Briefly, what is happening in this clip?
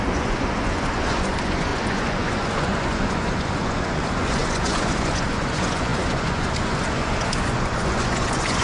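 Steady rushing of the river's current, mixed with wind buffeting the microphone.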